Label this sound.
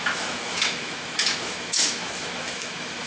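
impact wrench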